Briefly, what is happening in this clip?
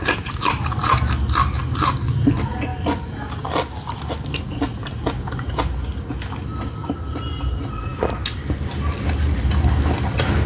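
Close-miked eating sounds: a person chewing and biting roast chicken and raw green chillies, with scattered sharp crunchy bites.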